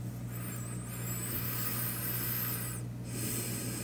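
A person breathing out slowly and at length, close to the microphone. A brief pause follows at about 3 s, then a second, shorter breath. A low steady hum runs underneath.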